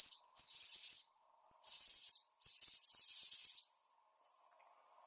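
Jensen 20G toy steam engine's boiler whistle blown in four high-pitched toots, the last one the longest with a brief dip in pitch, the boiler being up to steam. The toots stop about three and a half seconds in.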